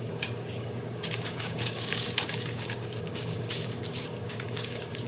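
Small plastic Lego pieces clicking and tapping as they are sorted and snapped together on a wooden table, with a plastic parts bag crinkling. The clicks come thick and irregular from about a second in.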